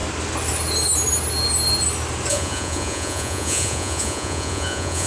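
Inside a 1999 Nova Bus RTS city bus on the move: a steady low engine drone under road and body noise. Faint, brief high squeaks come about a second in, and a short sharp click about two and a half seconds in.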